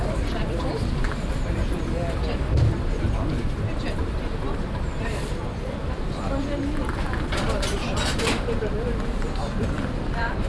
essen, flachsmarkt, gulaschkanone
Am Markt zum Mittag. Menschen bestellen Essen an einer Gulaschkanone. Einem Markwagen de lokalen Eintopf anbietet.
At the market at noon. People ordering food at the gulaschkanone - a market wagon that sells local stew.
Projekt - Stadtklang//: Hörorte - topographic field recordings and social ambiences